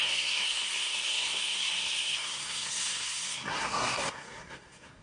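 Oxy-fuel cutting torch hissing steadily as it cuts through the steel of a dumper-truck axle housing, with a brief louder rush about three and a half seconds in before the sound drops off sharply.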